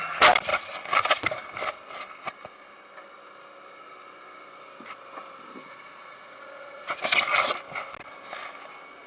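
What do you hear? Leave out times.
Potato harvester running, with potatoes knocking and clattering together as they are sorted and drop into the bin.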